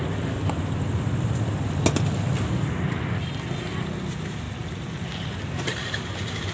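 Fish grilling over a charcoal fire, with a steady sizzle and a few sharp crackles, against a constant low rumble of street traffic and background chatter.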